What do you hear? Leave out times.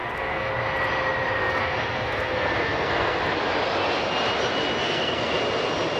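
Bombardier Challenger business jet's twin rear-mounted turbofans on the landing roll.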